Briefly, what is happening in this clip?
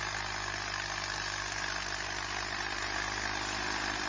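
1962 Massey Ferguson 35 tractor engine running steadily under load, pulling a tine cultivator through tilled soil.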